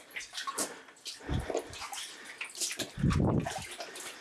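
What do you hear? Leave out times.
Footsteps sloshing through shallow water on a mine floor.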